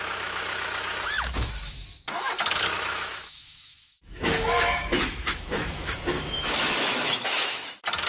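Engine running, heard in several short segments that cut off abruptly one after another.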